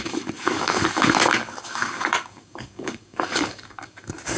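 A sheet of paper being folded by hand and pressed flat, crinkling and rustling in a quick run of bursts over the first couple of seconds, then a few separate rustles near the end.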